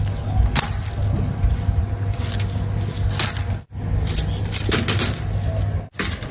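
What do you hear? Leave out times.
Bitter melon vine leaves rustling and stems snapping as shoots are picked by hand: a series of sharp crackles over a low rumble.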